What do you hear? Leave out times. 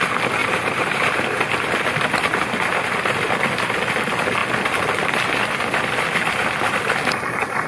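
Steady outdoor background noise with dense, faint crackling and no distinct event.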